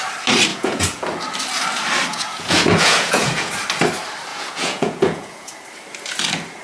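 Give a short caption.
Hands coating fish in flour in a woven bowl and handling paper plates.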